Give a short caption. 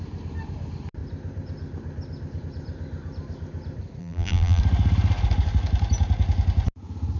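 Small step-through motorcycle engine running as it is ridden, heard across several cuts.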